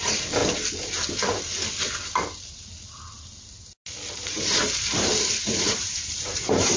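A wooden spatula stirs and scrapes rice frying in oil in an aluminium pot, at about two strokes a second, with a frying sizzle underneath. The stirring pauses a little past the middle, then resumes.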